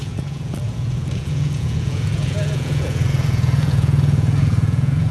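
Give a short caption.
A small motor vehicle's engine passing close by.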